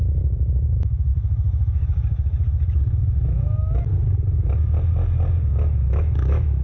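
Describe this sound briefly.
Four-wheeler (ATV) engines running while riding a rough dirt trail, heard from an onboard camera as a constant low rumble with scattered knocks and clatter from the bumps. The sound shifts abruptly several times.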